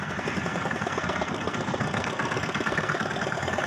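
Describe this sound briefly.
Small fishing boat's engine running steadily with a rapid, even knocking beat.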